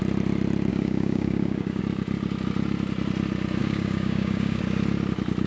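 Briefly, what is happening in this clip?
A 2016 Kawasaki Ninja ZX-6R's 636 cc inline-four idling steadily through an aftermarket M4 GP-style exhaust.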